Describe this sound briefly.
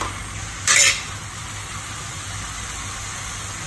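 Noodles, cabbage and greens sizzling in a metal wok.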